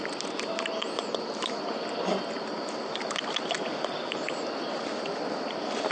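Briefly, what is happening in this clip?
Steady outdoor insect drone.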